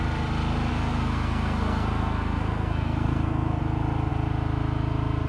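An engine idling steadily, an even low hum with a fine regular pulse.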